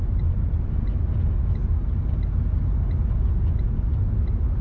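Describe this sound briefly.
Steady low rumble of engine and road noise heard inside a Renault car's cabin while driving, with a faint, even ticking.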